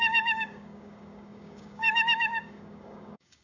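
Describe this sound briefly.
White-bellied caique calling.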